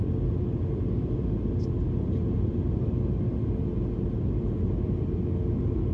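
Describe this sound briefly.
Steady cabin noise inside a Boeing 717-200 in flight: a low rumble of airflow and its rear-mounted Rolls-Royce BR715 turbofan engines, with a faint steady hum.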